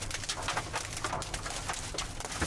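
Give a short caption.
Hail pelting a vehicle's roof and cracked windshield: a dense, irregular clatter of sharp strikes over a low steady rumble.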